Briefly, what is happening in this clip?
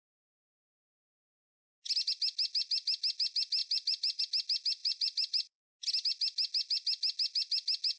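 Eagle calling.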